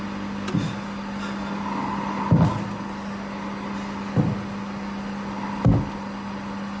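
Suspense film soundtrack: a steady low drone with four deep booming hits spaced about a second and a half to two seconds apart, the last one the loudest.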